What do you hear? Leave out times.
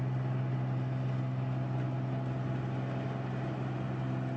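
New Holland crawler combine harvester's diesel engine running steadily with a strong low hum.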